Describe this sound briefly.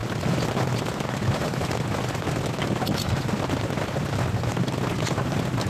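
Handling noise on a plywood speaker cabinet.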